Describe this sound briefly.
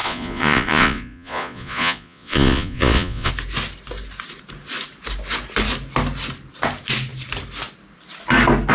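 Red slime being squeezed and kneaded by hand in a clear container.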